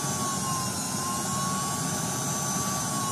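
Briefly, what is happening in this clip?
Forge blower driving air into a coal fire.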